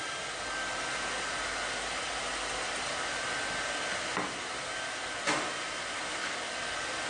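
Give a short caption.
Steady whir of a pet grooming dryer running.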